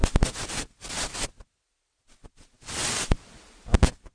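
Scattered rustling and light knocks picked up by desk microphones, with a short burst of hissing rustle about two and a half seconds in and a few sharp clicks a second later.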